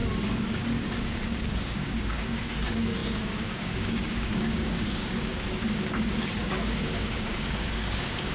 Light rain outside, water drips, dishes clack in the kitchen. Rain intensifies and clears again. Bird chirps.
Zoom H2n, 2CH, set on a shelf near open balcony door.
Hlavní město Praha, Praha, Česká republika